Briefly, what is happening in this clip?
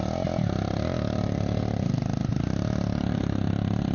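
Dirt bike engines revving hard and unevenly as trail bikes claw up a steep, slippery dirt climb, the pitch rising and falling with the throttle.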